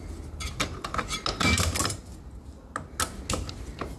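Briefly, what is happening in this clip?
Irregular metal clinks and clicks as the clutch of a Minsk motorcycle is taken apart by hand, its springs and discs knocking together.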